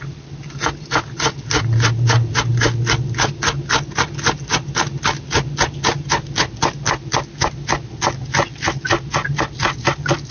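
Chef's knife chopping spring onions on a bamboo cutting board: a faint, steady run of quick chops, about four or five a second, starting about half a second in and stopping just before the end.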